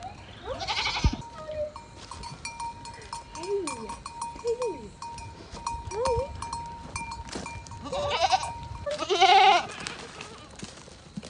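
Goats bleating: a few wavering calls, one about half a second in and two louder ones near the end, with light rustling and footsteps in dry leaf litter.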